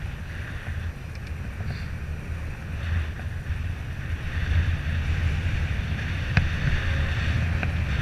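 Wind rushing over the microphone of a camera on a moving bicycle, over a low tyre rumble on the road. It grows louder as the bike gathers speed. There is one sharp click about six and a half seconds in.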